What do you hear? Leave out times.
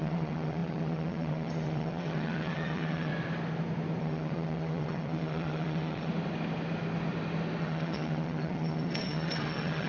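Steady low machine hum and noise, over which a Rethink Robotics Baxter robot's arm joints whine faintly now and then as the arm moves a part.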